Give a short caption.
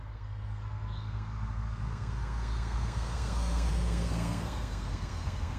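A passing vehicle.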